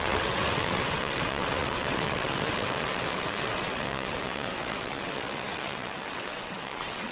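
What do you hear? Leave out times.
Small sea waves washing onto a sandy beach in a steady hiss.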